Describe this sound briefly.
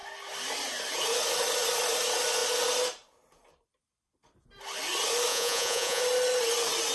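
Electric drive motors and gearbox of a radio-controlled Warthog toy tank whining as it crawls on its tracks up and down a ramp. It runs in five stretches with short stops between, and the whine dips in pitch now and then.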